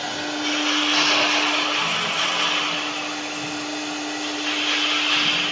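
AccTek AKM1325 CNC router spindle running with a steady whine while cutting a sheet on the bed, with a hissing cutting noise that swells about half a second in and again about four and a half seconds in.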